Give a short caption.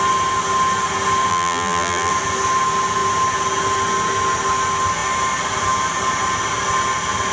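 Harrison 400T CNC lathe running an automatic parallel-turning pass on aluminium bar, the spindle turning at about 800 rpm: a steady machine whine with several constant tones.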